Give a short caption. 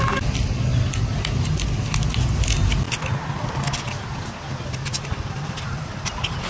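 Knife blade clicking and scraping against the seeds and flesh of a sugar apple as the fruit is hollowed out.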